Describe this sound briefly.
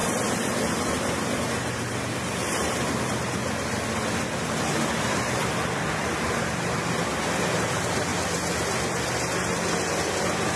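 Freight train hopper cars rolling past close by: a steady rolling noise of steel wheels on rail.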